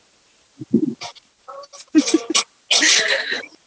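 Scattered brief voice sounds over a video call: short broken snatches of voices cut in and out by the call audio, with a short breathy burst about three seconds in.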